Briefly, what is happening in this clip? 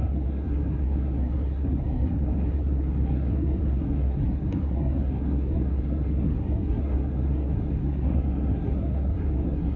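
Cabin noise inside an Airbus A320-214 climbing after takeoff: its CFM56 turbofans and the rushing air give a steady, loud low rumble with faint steady engine tones above it.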